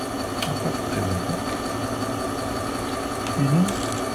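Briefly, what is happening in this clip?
Small 12 V geared DC motor running with a steady hum.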